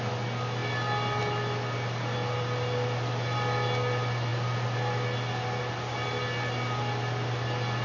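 A steady low hum, with faint sustained tones at several pitches above it that come and go.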